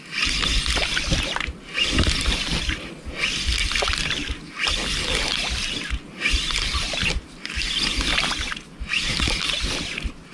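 Small spinning reel being cranked in a steady jigging rhythm: bursts of reel whir, each about a second long, repeating about every second and a half.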